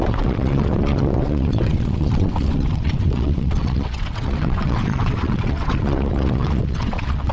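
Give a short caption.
Horses' hooves clip-clopping at a walk on a packed dirt road, several horses together, over a steady low rumble.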